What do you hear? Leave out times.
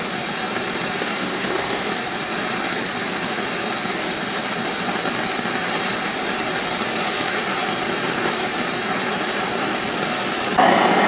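Oxy-acetylene flame-spray torch hissing steadily as it sprays a metal build-up onto a worn shaft.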